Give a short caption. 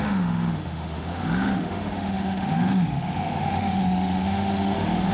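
Formula Offroad buggy's engine revving hard over and over, the pitch swinging up and down as the throttle is worked, with a few brief drops in the sound.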